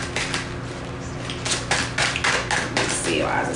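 A tarot deck being shuffled by hand: a quick run of sharp card snaps, about four or five a second, with a short lull about a second in.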